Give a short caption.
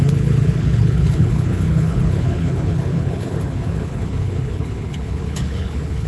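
Street-stall cooking: utensils clicking and scraping on a griddle with some sizzling, over a steady low rumble of traffic.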